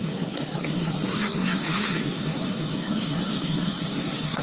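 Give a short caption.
Kayak paddling: water trickling and dripping off the paddle blade with each stroke.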